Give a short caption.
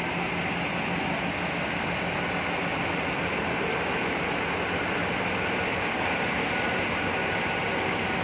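Band sawmill running steadily, its blade sawing lengthwise through a very large log.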